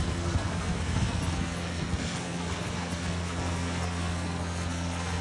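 Steady drone of the engine on the bangka outrigger boat carrying the recorder, with wind and rushing water noise over it.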